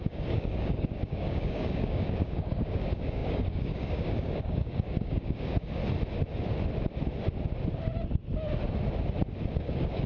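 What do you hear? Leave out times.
Steady rush of wind and propeller noise from a radio-controlled FPV airplane in flight, picked up by its onboard camera's microphone.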